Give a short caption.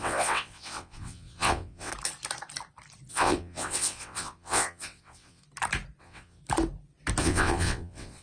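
Clear slime made with aloe soothing gel being stretched, folded and squeezed by hand.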